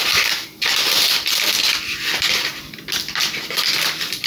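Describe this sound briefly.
Brown paper crinkling and rustling in irregular bursts as it is folded and pressed around the mouth of a jar and tied down with string.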